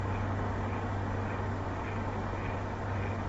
Sound effects > Objects / House appliances
A fan running, both in low and high speeds
air, air-conditioning, ac, appliance